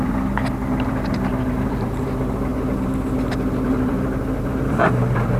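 Truck engine idling steadily, with a short clank about five seconds in.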